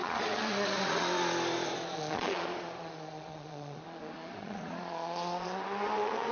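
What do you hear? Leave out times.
Talbot Avenger rally car's four-cylinder engine driven hard through corners, revs rising and falling again and again.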